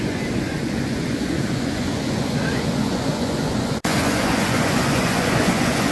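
Steady rushing noise, heaviest in the low range, broken by a momentary dropout about three and a half seconds in and then carrying on slightly louder.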